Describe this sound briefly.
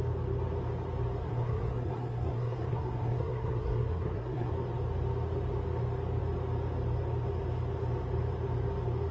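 Steady low mechanical hum with a constant drone that never changes.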